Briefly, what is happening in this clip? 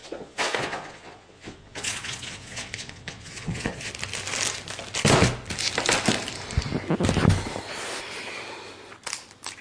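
Mail packaging for sticker kits being opened by hand, crinkling and tearing in irregular rustles and snaps.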